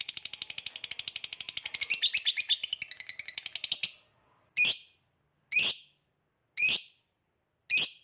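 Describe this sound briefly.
Lovebird giving 'ngekek panjang', a long unbroken chattering trill.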